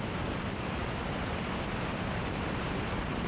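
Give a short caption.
Loud, steady rush of airflow buffeting a camera mounted outside on the tail of a Piper Tomahawk light aircraft in flight.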